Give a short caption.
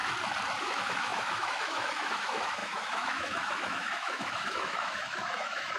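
Shallow rocky mountain stream running over rocks and small cascades in a steady rush of water.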